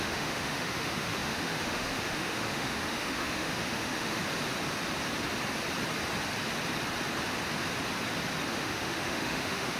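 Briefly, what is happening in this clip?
Brooks River rushing steadily, an even, unbroken wash of water noise.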